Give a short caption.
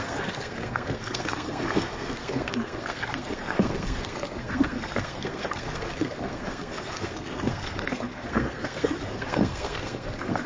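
Kayak moving through choppy water: water splashing and slapping irregularly against the hull at the bow, over a steady rush of water and wind on the microphone.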